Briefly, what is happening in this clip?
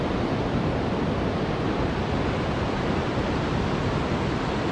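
Waterfall, a steady dense rush of falling water.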